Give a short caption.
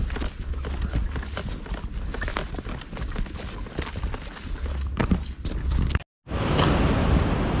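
Footsteps and rustling through dry ferns on a path, with scattered small clicks.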